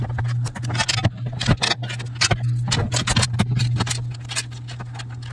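Quick, irregular clicks and clatters of fittings and hand tools being handled while pond air diffusers are assembled, over a steady low hum.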